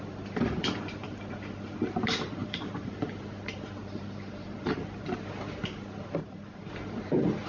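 Handling noise: scattered knocks and clunks, about half a dozen, the sharpest right at the start and another about half a second in, over a faint steady hum, as a handheld camera is moved about and set up.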